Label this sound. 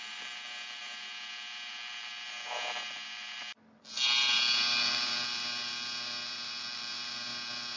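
TIG welder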